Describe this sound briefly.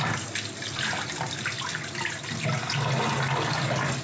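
Tap water pouring into a steel bowl of fish pieces in a stainless steel sink while hands rub and rinse the fish, splashing; the water sound swells and eases in stretches.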